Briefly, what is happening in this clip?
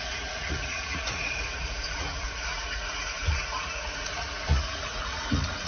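Toilet tank refilling.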